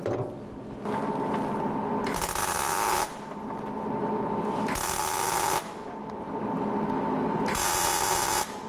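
MIG welder arc crackling as a steel pedal bracket is welded in, starting about half a second in. It has three louder stretches and stops shortly before the end.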